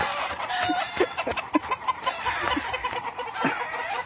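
Chickens clucking, with many short calls one after another.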